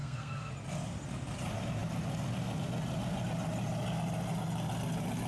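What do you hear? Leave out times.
Supercharged drag-car engine in a Pontiac Firebird, open exhaust, running with a steady low rumble as the car rolls slowly past.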